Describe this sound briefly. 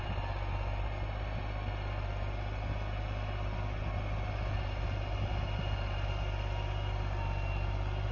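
Massey Ferguson 260 tractor's turbo diesel engine running steadily under load while it pulls a five-tine chisel plough through the soil, with a whine that wavers in pitch over the drone. It grows slowly louder as the tractor comes closer.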